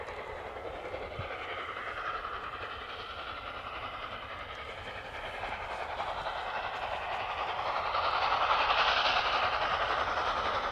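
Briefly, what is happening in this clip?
LNER A4 Pacific steam locomotive 60019 Bittern approaching at the head of a passenger train, its running and exhaust growing steadily louder as it nears.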